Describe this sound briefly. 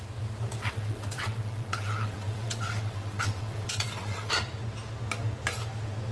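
A long metal spoon stirring and tossing spaghetti in a large stainless steel pot, with many sharp clinks and scrapes of metal on metal as it strikes the pot's sides. A steady low hum runs underneath.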